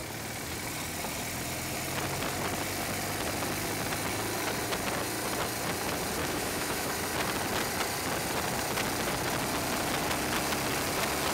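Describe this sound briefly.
Motorcycle-and-sidecar engine running under way at a steady road speed, with wind noise on the microphone.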